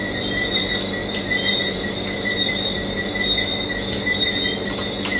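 Crickets trilling steadily in the background, a high shimmering chirp, with a few faint clicks, two of them close together about four and a half seconds in.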